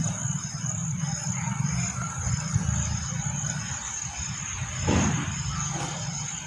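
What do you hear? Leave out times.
Outdoor ambience of insects: a steady high chirring with evenly spaced pulsed chirps, and later bursts of rapid trilling, over a low rumble.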